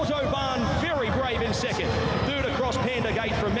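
Continuous speech: a horse-racing commentator calling the field home across the finish line.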